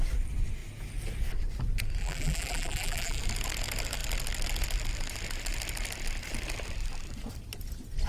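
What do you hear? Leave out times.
Wind rumbling on the microphone and choppy water around a bass boat, with scattered clicks of rod and reel handling.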